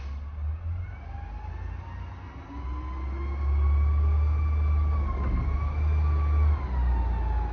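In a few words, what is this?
garbage truck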